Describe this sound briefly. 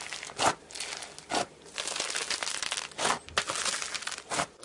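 Bead-filled crunchy slime squeezed and pressed by hand: dense crackling and popping of the beads, with many sharp pops.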